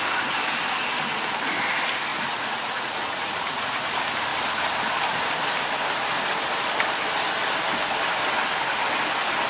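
A small boat's motor running steadily under way, with water rushing along the hull: a constant, unbroken noise with a high steady hiss.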